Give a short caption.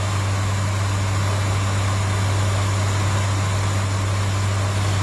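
A steady mechanical drone.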